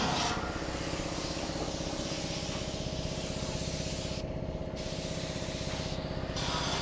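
Siphon-feed air spray gun hissing as paint is sprayed, the hiss strongest in the first half-second and cutting out briefly twice in the second half. Under it runs a steady, low, engine-like drone.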